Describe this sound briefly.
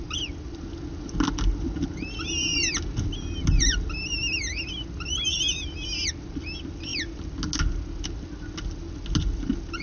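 Downy peregrine falcon chicks giving thin, high begging chirps in quick irregular bursts while being fed, over a low steady rumble. A few sharp knocks.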